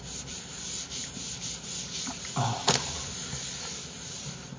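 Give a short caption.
Paper tissue rustling and rubbing as it is handled, in quick scratchy strokes.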